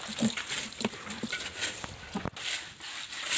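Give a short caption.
Hoe and shovel blades scraping and chopping through a wet sand, gravel and cement mix on a concrete floor, hand-mixing concrete.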